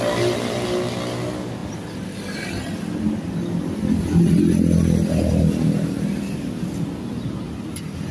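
Road traffic passing: motorcycle engines and a car driving by, with the loudest pass about four and a half seconds in.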